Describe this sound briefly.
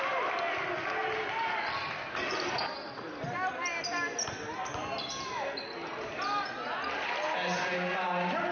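Live sound of a high school basketball game in a gym: a basketball dribbling and sneakers squeaking on the court over voices from players and the crowd, all ringing in the large hall.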